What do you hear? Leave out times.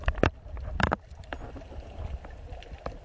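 Underwater sound picked up through a GoPro's waterproof housing: a muffled low rumble of moving water with gurgling, broken by scattered sharp clicks and knocks.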